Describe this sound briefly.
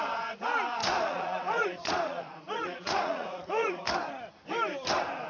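Matam: a crowd of men chanting while beating their chests with their open hands.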